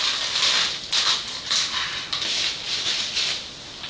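Plastic cling wrap crinkling as it is pulled off a plastic food container and bunched up, in a string of rustling bursts with a few sharp crackles.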